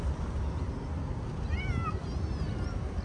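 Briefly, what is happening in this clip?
Tabby street cat meowing.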